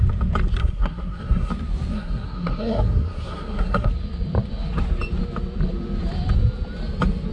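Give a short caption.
Wheelchair wheels rolling over stone paving slabs: a steady low rumble with irregular clicks and knocks as the wheels cross the joints and rattle the frame.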